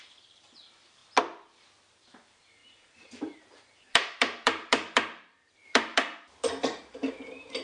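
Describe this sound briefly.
Woodworking handling sounds: boards being set on a wooden frame and metal F-clamps being fitted and tightened, giving scattered wooden knocks and metallic clicks and clinks.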